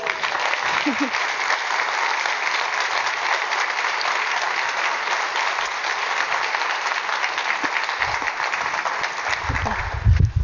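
Audience applauding: many hands clapping steadily, dying away near the end.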